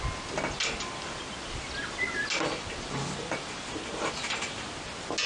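A paperback book being handled on a wooden table: a few faint, sharp paper clicks and rustles, the loudest about halfway through, over quiet room tone.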